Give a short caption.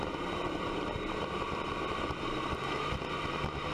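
Dirt-track race car's engine at racing speed, heard from inside the cockpit, loud and continuous.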